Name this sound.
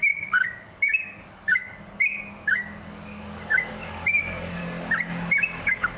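bulbul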